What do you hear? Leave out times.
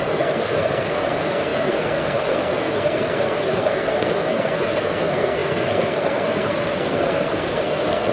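Shallow mountain stream running over rocks, a steady rush of water through small riffles, with a few faint clicks here and there.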